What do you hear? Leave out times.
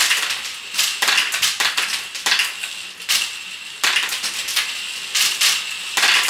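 Marbles rolling and clattering down a plastic marble run: a continuous rolling rattle with a steady high ringing, broken by many quick clicks and knocks as they drop through the track pieces.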